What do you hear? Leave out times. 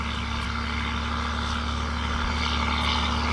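John Deere tractor engine running as it pulls a loaded silage trailer toward the camera and past it, growing slowly louder.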